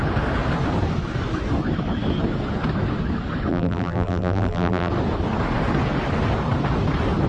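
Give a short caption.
Wind buffeting the microphone of a camera on a fast-moving motorcycle, a loud steady rush mixed with the motorcycle's engine and road noise.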